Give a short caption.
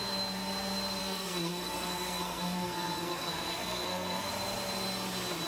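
Upright vacuum cleaner running steadily.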